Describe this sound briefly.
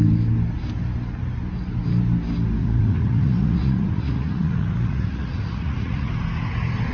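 Road traffic on a multi-lane road.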